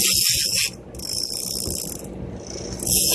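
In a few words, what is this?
fishing reel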